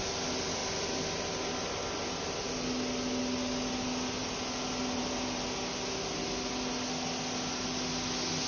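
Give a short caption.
Machinery of a twin-screw PVC pipe extrusion line running: a steady hum with several held tones and a high hiss.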